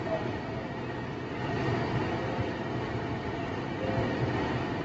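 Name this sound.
vehicle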